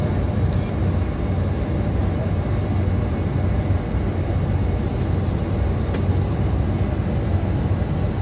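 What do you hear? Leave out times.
The Cessna Caravan's single turboprop engine running, heard inside the cabin as a steady low drone.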